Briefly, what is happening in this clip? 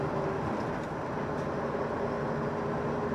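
Hino Profia heavy truck's diesel engine running steadily on the road, with tyre and road noise, heard from the cab.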